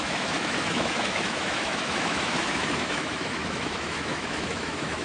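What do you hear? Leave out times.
Steady rush of water cascading down the tiers of a pump-fed stepped rock waterfall, running at a heavy flow.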